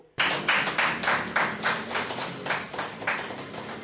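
A group of people clapping their hands, starting suddenly about half a second in with sharp claps about three a second, falling into a rhythm and fading toward the end.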